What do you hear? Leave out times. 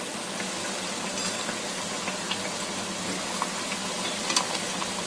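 Urad dal bhallas deep-frying in oil in a kadai at medium heat: a steady soft hiss with small crackles, and a few light clicks as a metal spoon turns them in the pan.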